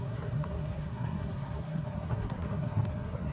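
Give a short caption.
A small vehicle driving slowly along a dirt track, its motor and tyres making a steady low rumble with faint ticks from the track.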